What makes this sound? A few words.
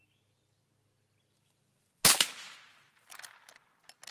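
rifle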